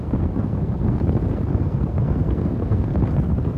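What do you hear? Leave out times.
Steady rumble and rush of the Mutiara Selatan passenger train running at speed, heard from aboard, with wind buffeting the microphone.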